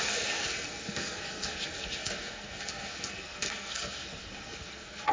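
Butter-and-flour roux sizzling in a saucepan, dying down as cold milk is poured in, then a wire whisk ticking lightly against the pan as the sauce is stirred. One sharp knock near the end.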